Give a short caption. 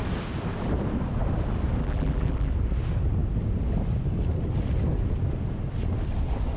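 Strong wind buffeting the microphone over the rush and splash of choppy water under a windsurf board sailing fast. The noise is loud and steady throughout, with no let-up.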